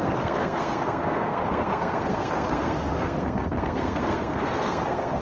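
Wind buffeting the microphone of a phone carried by a skier going fast downhill: a loud, steady rushing noise.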